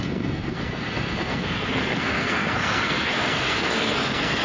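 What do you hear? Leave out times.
VSM heritage steam train of vintage passenger coaches rolling over a level crossing.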